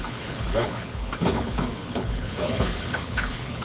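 Shrimp and green onion sizzling in a wok over a high gas flame, with a steady hiss. A metal ladle scrapes and knocks irregularly against the wok as the food is stirred and tossed.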